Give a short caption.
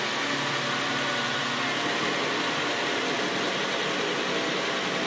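2007 Hyundai Sonata's 3.3-litre V6 starting.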